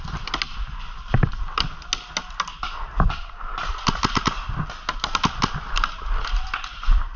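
Paintball markers firing: quick runs of several sharp shots a second near the start and again around the middle, with scattered single shots between.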